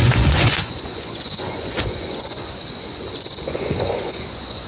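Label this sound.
chirping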